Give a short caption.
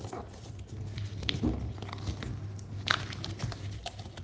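A sheet of paper rustling and crinkling as it is folded and creased by hand, in short, irregular crackles.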